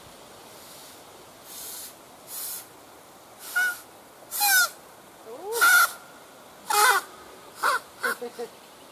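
A series of harsh bird calls starting about three and a half seconds in: several single calls, then three quick ones close together, and a longer, steadier call near the end.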